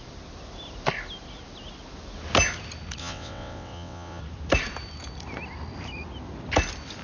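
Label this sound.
axe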